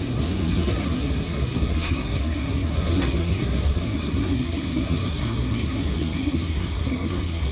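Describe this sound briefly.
Osaka Monorail 2000 series train running along its track: a steady low rumble of rubber tyres on the concrete guideway beam.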